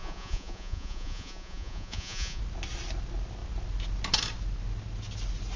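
A knife cutting through a large baked chocolate chip muffin on a paper plate, then the pieces being handled and pulled apart: a few soft scraping, rubbing strokes and one sharper scrape a little past the middle.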